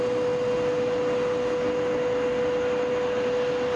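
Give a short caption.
SS8 electric locomotive standing with its cooling blowers running: a steady, loud fan drone carrying a constant mid-pitched whine.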